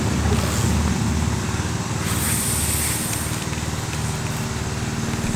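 A steady low mechanical drone with a fast flutter, like a small engine running.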